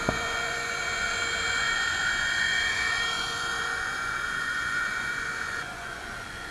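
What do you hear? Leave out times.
Nine Eagles Solo Pro 270a RC helicopter in flight: its electric motor and rotor give a steady whine of several tones that drifts slightly in pitch.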